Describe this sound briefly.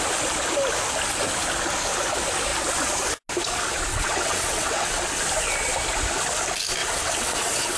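Shallow stream running over rocks, a steady rushing and trickling.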